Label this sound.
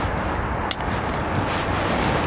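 inflatable lounger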